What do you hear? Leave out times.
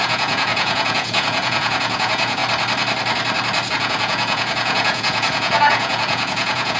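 Steady radio static from a P-SB7 spirit box sweeping through radio stations: a continuous hiss.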